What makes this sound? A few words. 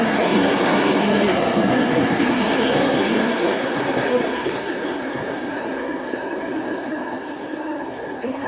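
train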